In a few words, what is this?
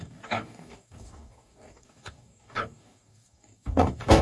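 seat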